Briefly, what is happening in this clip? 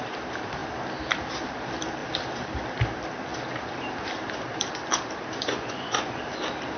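Close-up chewing and biting sounds of people eating a rice meal by hand.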